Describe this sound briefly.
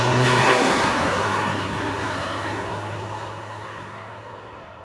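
A vehicle passing by on a street.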